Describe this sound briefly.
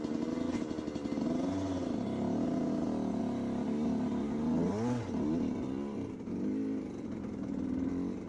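A 1990 Suzuki RM125's single-cylinder two-stroke engine being ridden. Its pitch climbs and drops again and again with the throttle.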